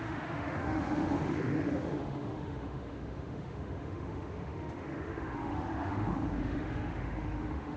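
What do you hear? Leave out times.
Street traffic: cars passing on a town road, the noise swelling and fading with each pass over a steady rumble.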